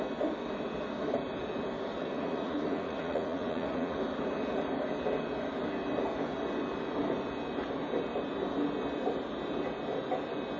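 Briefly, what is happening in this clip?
Steady rumble of a train rolling on rails, with faint clatter and no horn or single loud event standing out.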